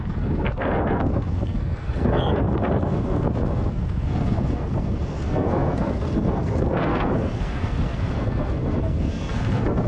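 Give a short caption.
Downhill mountain bike descending a dirt and gravel track at speed, heard from a helmet camera: a steady rush of wind on the microphone, with tyres and bike parts rattling over rocks and bumps.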